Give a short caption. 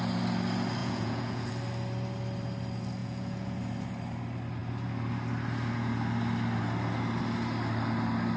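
Case IH Magnum 7210 tractor's six-cylinder diesel engine running steadily while it pulls a large square baler through straw.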